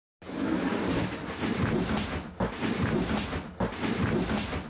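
A run of knocks, clatters and thumps with rustling that starts suddenly about half a second in, consistent with a person tumbling and scrambling about after a fall.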